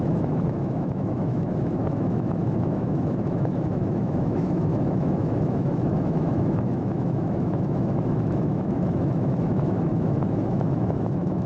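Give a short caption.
Airliner cabin noise in flight.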